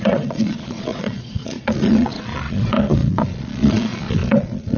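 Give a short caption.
Wooden stick stirring meat and onions in a clay pot, with irregular knocks and scrapes of the stick against the pot's rim and sides.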